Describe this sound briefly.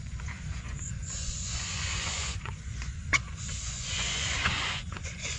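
Long rocket balloons being blown up by mouth.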